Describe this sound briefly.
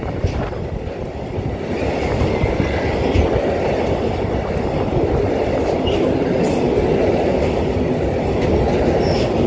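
Freight train with an electric locomotive approaching and passing.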